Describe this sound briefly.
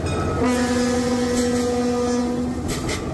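Budd RDC rail diesel car blowing its horn in the long-long-short-long grade-crossing pattern as it passes close by. The horn is a steady multi-tone blast, and the rumble of the moving train runs underneath.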